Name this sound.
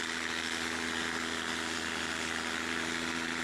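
tractor engine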